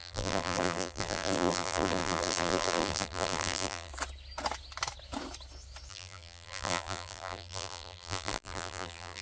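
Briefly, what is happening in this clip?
Plastic drink bottles knocking and crinkling as they are handled and dropped into a woven bamboo basket: scattered clicks and knocks.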